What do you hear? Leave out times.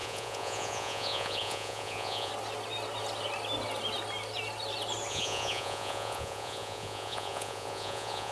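Small birds chirping and singing, many short calls and trills overlapping, over a steady low hum.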